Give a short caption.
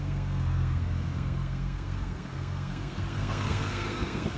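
Road traffic: motor vehicle engines running and tyres rolling in a steady low rumble.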